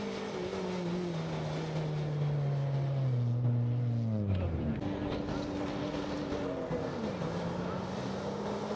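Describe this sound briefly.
Off-road rally 4x4 engines driving past at speed. One engine note holds steady.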